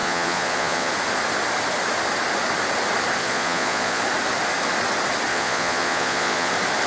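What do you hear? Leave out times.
Steady downpour of rain on palm trees and foliage: an even, unbroken hiss.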